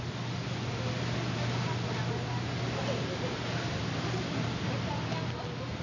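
Steady hum and rush of air from the electric blower that keeps the inflatable slide inflated, with children's voices faint behind it.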